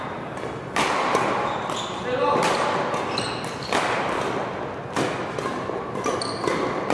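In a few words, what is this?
badminton racket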